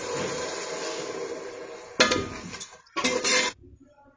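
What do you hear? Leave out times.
Coconut milk being poured into a metal pot of rice.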